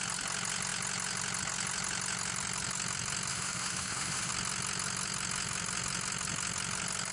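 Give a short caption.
Ford F-550 work truck's engine idling steadily, heard close up under the open hood.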